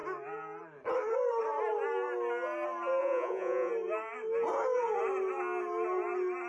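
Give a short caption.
Huskies howling together: long, wavering howls that slide up and down in pitch, with two or more voices overlapping.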